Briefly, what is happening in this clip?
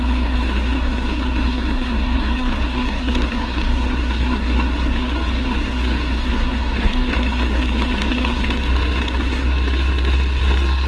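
BMW F850GS motorcycle's parallel-twin engine running steadily under way.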